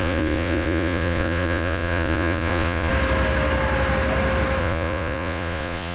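TEP70BS diesel locomotive running at a standstill, coupled to an ES1P electric train: a low, pulsing engine throb with a steady whine over it. Both stop suddenly about five and a half seconds in, leaving quieter outdoor noise.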